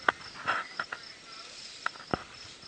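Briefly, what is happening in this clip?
Insect chirping in a fast, even, high pulse. Over it come scattered sharp clicks and light scratching of a pencil on paper.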